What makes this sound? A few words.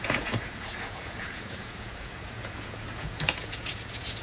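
paper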